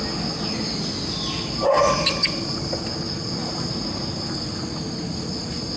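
Steady high-pitched drone of insects. About two seconds in, a short loud sound with a falling pitch, then two sharp clicks.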